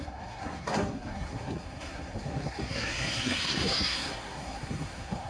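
A shipping container sinks beside a quay. Water churns and hisses as trapped air escapes from it, swelling about two and a half seconds in and fading a second and a half later. Underneath is a steady low rumble, with an on-off beeping tone throughout.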